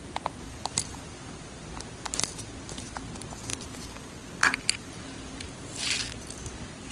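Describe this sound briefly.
Hard plastic bear-shaped toys being handled: irregular sharp clicks and taps of plastic, with brief rustling scrapes in between.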